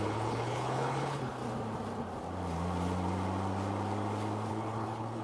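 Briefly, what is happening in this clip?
An SUV's engine accelerating.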